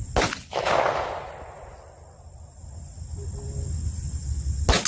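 Two gunshots about four and a half seconds apart, each sharp crack followed by an echo that trails off over about a second.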